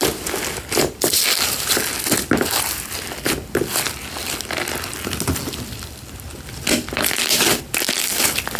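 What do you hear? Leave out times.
Red slime mixed with foam beads being stretched and pulled apart by hand, making many sharp sticky crackles and pops in uneven bursts.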